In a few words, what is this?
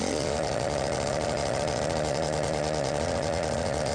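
outboard motor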